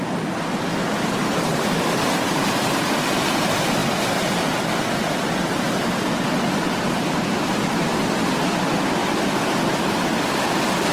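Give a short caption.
Ocean surf washing over a rocky shore.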